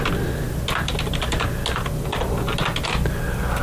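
Computer keyboard typing a few words: a run of irregular key clicks, with a short pause about half a second in.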